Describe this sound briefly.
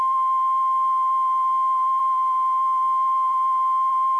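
Videotape line-up tone: a single steady test tone that runs unbroken under the colour bars, at one constant loudness.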